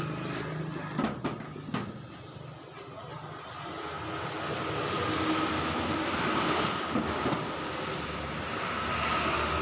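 Motor traffic on a nearby road: a vehicle's engine and tyre noise that grows louder from about four seconds in and stays loud, with a few sharp knocks in the first two seconds.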